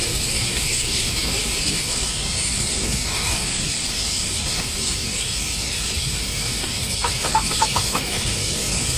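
Chickens clucking: a single faint cluck about three and a half seconds in, then a quick run of clucks about seven and a half seconds in, over a steady hiss.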